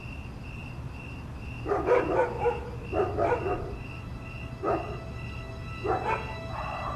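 Night ambience: a dog barking several times, in short bunches, over an evenly repeating insect chirp about twice a second and a low steady hum.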